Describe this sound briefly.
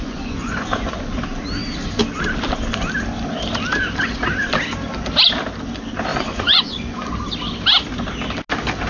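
Mynas and other birds at a feeding table calling and flapping.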